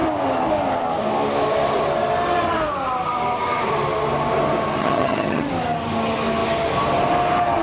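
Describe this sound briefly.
2014 Formula One cars, with 1.6-litre turbocharged V6 hybrid engines, passing one after another at high speed. Each engine note drops in pitch as the car goes by.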